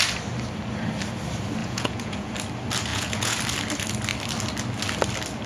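Plastic packaging crinkling and rustling as a baby grabs and paws at it, with a few light clicks, over a low steady hum.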